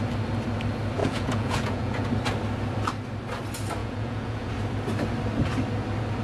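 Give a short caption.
Steady low hum of kitchen equipment.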